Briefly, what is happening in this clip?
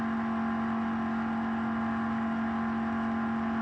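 Stock car's V8 engine running flat out at a steady, unchanging pitch as it laps the oval, with rushing noise beneath.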